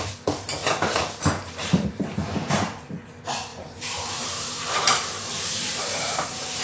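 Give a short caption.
Cats licking and eating from food dishes, with small clinks and taps of the bowls.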